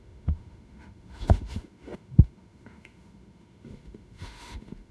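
A few scattered taps and knocks of handling, the loudest a dull low thump about two and a half seconds in, with a short breathy rustle a little before the end.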